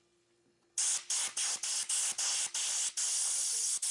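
Compressed-air blow gun blasting air through a waterjet cutting head's nozzle to clear a clog. A loud hiss starts about a second in, first in quick short bursts, then held steady; the air getting through is the sign the line is clear.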